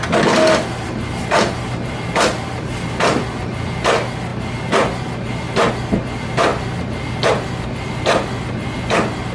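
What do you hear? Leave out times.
Epson Expression Photo XP-970 inkjet printer printing a page.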